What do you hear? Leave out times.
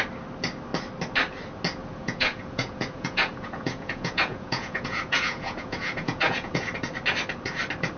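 Beatboxing.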